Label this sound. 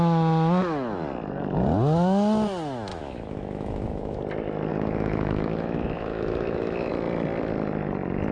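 chainsaw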